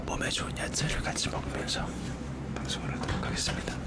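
Whispered speech: soft, hushed talking with hissy consonants.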